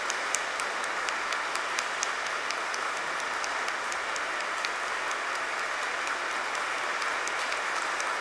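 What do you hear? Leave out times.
A large congregation applauding.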